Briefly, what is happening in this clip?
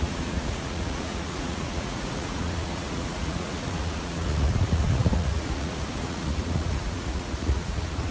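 A large waterfall and the white-water river below it: a steady roar of falling and churning water.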